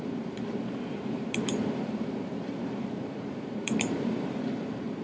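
Two pairs of sharp computer mouse clicks, about one and a half seconds in and again about four seconds in, over a steady low room hum.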